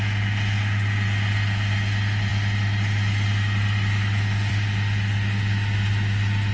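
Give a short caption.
Tractor engine running steadily with a low, even hum as it pulls a slurry tanker spreading liquid manure.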